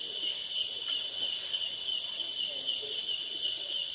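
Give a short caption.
Night insects, crickets or katydids, chirring steadily in a high pulsing chorus.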